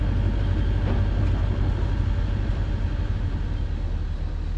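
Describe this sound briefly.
Wind buffeting the microphone aboard a sailing yacht under sail, a loud, steady, uneven low rumble.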